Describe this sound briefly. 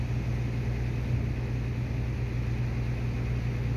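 Dredger pump machinery running steadily with a constant low drone while it sucks sand slurry out of the hold.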